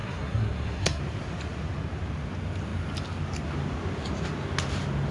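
Steady low background rumble of outdoor ambience, with a few short sharp clicks, one about a second in and several more in the last few seconds.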